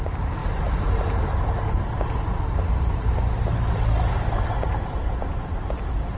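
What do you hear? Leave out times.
A car engine idling with a steady low rumble.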